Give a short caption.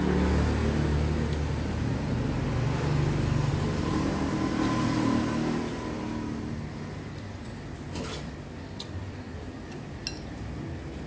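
Street traffic passing.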